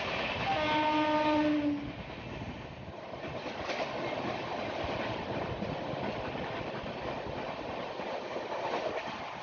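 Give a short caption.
Express train running at speed, heard from a coach.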